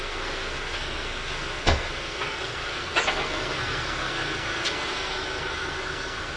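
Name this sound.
knock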